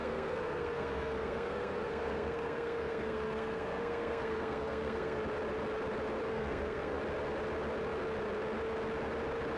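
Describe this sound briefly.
A drone's motors and propellers buzzing loudly, close to the onboard camera's microphone.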